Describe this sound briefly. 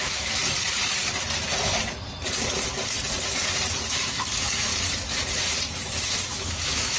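Kitchen tap running steadily into a stainless steel sink while plastic-wrapped salad bags are rinsed under it, with crinkling plastic and scattered sharp knocks and clatters against the sink.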